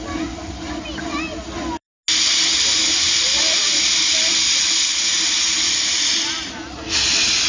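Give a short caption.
Small 12-inch-gauge steam locomotive hissing steam.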